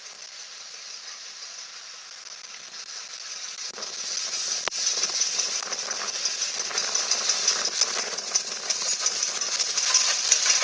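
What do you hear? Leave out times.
LNER Thompson B1 4-6-0 steam locomotive 61306 Mayflower passing with a train of coaches.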